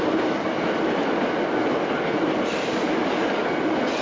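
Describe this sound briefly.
Electric commuter train running past at a level crossing: a loud, steady rumble of wheels on rail with clickety-clack over the joints.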